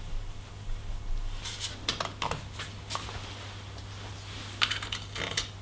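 Metal clinks and light knocks as a threaded bottom bracket bearing press is undone and taken off a bike frame, a quick run of sharp clinks about two to three seconds in and a couple more near the end, over a low steady hum.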